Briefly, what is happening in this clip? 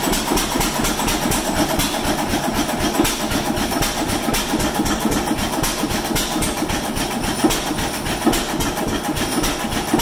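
1922 Fairbanks Morse Model Z single-cylinder stationary gas engine running with a steady, evenly spaced beat.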